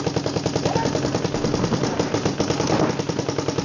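Paintball markers firing in a rapid, continuous stream of shots.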